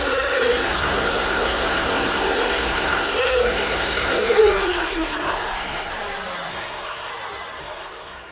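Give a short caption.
Electric motor driving a sanding disc runs with a steady whine while a knife's wooden handle scales are sanded against the disc.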